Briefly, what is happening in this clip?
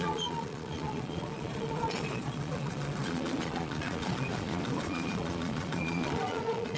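Small narrow-gauge locomotive running along the track: a steady engine drone with a whine that comes and goes, and a few sharp clicks from the running gear.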